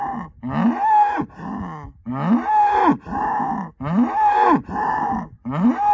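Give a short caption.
Black Angus bull bellowing: two long calls.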